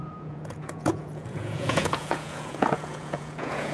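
Skateboard wheels rolling on concrete and ramp, louder from about two seconds in, with several sharp clacks of the board.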